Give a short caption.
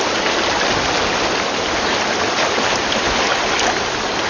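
A fast, shallow trout stream rushing over stones, a steady hiss of running water.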